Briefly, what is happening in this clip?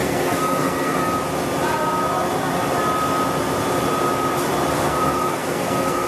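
A powered-up OKK HM100S horizontal machining center running.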